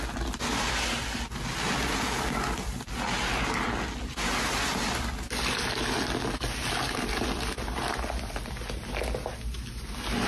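Frothy cleaning solution of Pine-Sol, Lestoil and Murphy's Oil Soap being swished and agitated in water: a repeated swishing that swells about once a second, with small crackles from the foam.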